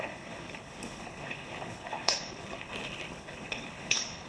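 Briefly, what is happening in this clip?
Mouth sounds of chewing soft honey cream cheese cake close to the microphone: a few sparse, sharp wet lip smacks and clicks.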